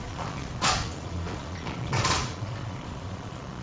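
Siamese cat eating from a bowl on a tile floor: two short, sharp noises, one about a second in and a slightly longer one just after two seconds.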